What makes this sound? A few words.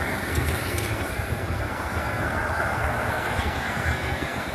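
bus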